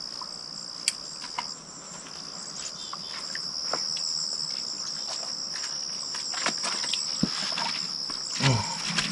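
Steady, high-pitched chorus of insects trilling without a break, with a few small clicks and some soft thumps near the end.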